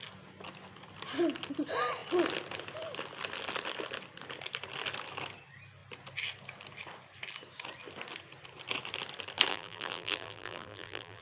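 Plastic snack packet crinkling and rustling in irregular crackles as a hand rummages in it for snacks.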